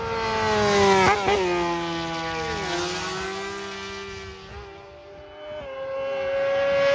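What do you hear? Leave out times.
Two racing motorcycles pass at speed one after the other. Each engine note grows louder as it approaches and drops sharply in pitch as it goes by.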